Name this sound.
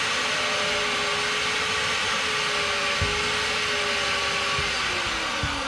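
core drill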